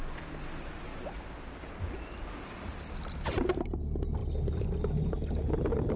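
Water sloshing around divers at the surface of a spring pool. About three and a half seconds in it changes abruptly to muffled underwater sound: a low rumble with a steady hum and many small clicks and gurgles from scuba divers' bubbles.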